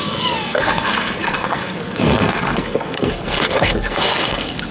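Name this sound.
fishing reel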